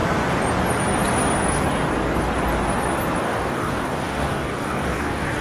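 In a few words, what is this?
traffic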